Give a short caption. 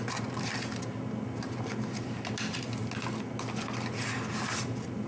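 Scattered light clicks and taps.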